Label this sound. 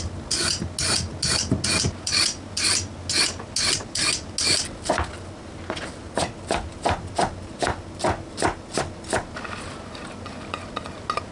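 vegetable peeler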